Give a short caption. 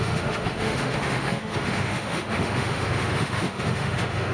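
John Deere tractor's diesel engine running steadily as the tractor drives along a rough dirt road, heard close up from the driver's seat, with a few knocks from the tractor jolting over the ruts.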